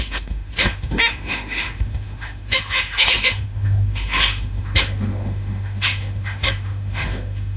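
Zebra finches calling: many short, pitched calls repeated at irregular intervals, busiest about three seconds in, over a faint low steady hum.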